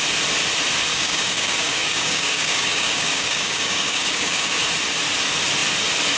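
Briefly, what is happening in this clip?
A steady, loud hiss with no breaks or changes.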